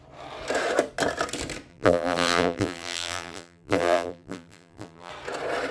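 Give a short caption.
Tech Deck fingerboard rolling and scraping across a tabletop and ramps, broken by many sharp clacks of the board popping, landing and grinding, along with ramp pieces being handled. It comes in stretches of rolling noise and clicks with a couple of brief pauses.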